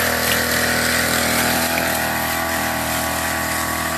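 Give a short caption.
Small engine of a knapsack power sprayer running steadily at working speed as it sprays, its pitch wavering a little.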